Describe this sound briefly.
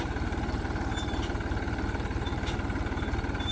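Tractor engine running steadily while it pulls a plastic-mulch-laying implement along a field bed.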